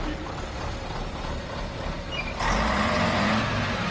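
A 1987 Volvo F12's 12-litre six-cylinder diesel engine running as the tractor unit drives past close by. About two and a half seconds in, the sound grows suddenly louder with a rush, then its pitch falls away.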